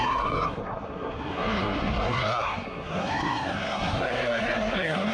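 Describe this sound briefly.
FPV freestyle quadcopter's brushless motors and propellers (Ethix Steele V2 motors, HQ Ethix S3 props) whining in flight.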